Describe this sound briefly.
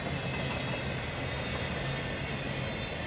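Autorack freight cars rolling past at steady speed: a continuous rumble and rattle of steel wheels on the rails, with faint high ringing tones over it.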